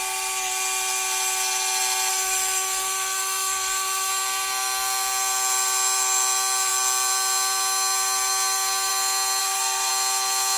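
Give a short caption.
Small electric motor and gearbox of a motorized Walthers model bascule bridge running as the span lowers: a steady whine that holds one even pitch, with no rising and falling.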